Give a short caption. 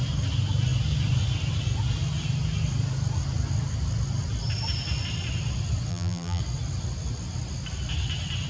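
Outdoor insect ambience.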